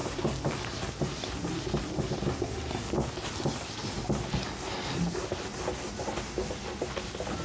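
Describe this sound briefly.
A whiteboard being wiped clean with a cloth: a dry rubbing rustle in quick strokes, with small irregular knocks as the hand moves across the board.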